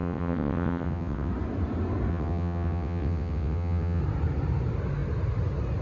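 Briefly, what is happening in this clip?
Jet engine roar from a six-jet fighter formation flying a smoke-trailing pass, heard as a steady low rumble.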